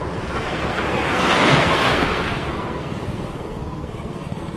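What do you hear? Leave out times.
Small sea waves washing in around the shallows.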